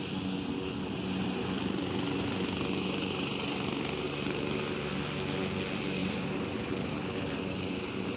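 AgustaWestland AW189 helicopter running on the ground: a steady drone of its twin turboshaft engines and rotor, with a high whine over a low hum.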